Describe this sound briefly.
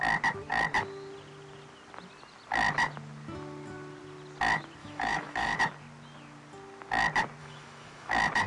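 Frog croaking.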